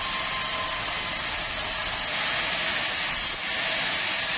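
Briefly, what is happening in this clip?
Sawmill band saw running and ripping planks lengthwise to edge them straight.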